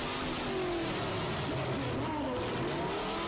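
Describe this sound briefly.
Several demolition derby cars' engines revving hard at once, their pitches rising and falling over one another, with a dense hiss. The sound changes abruptly a few times.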